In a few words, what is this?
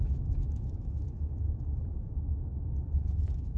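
car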